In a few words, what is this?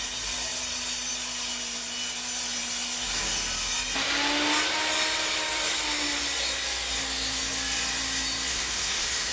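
saw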